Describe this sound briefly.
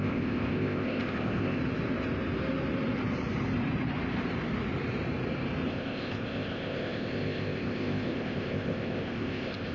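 Hidromek 300LC crawler excavator's diesel engine running steadily under load as it digs and loads a dump truck. Its note shifts a little up and down with the working movements.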